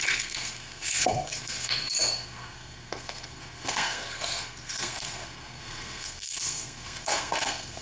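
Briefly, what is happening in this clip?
Rocket-ramming tools being handled.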